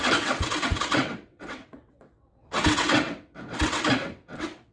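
Hands working in an ATV's plastic bodywork: three bursts of rustling and scraping, the first about a second and a half long, with a few light knocks.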